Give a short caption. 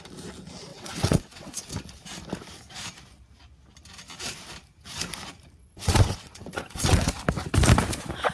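Someone jumping on a trampoline with a handheld phone.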